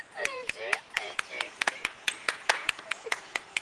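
A fast, even run of sharp clicks, about four or five a second, with a brief voice sound at the start.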